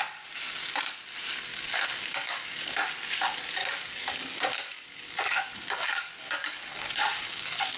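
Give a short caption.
Metal spoon stirring and scraping chicken fried rice around a skillet, with irregular clinks and scrapes against the pan over a steady sizzle as the rice fries until crisp.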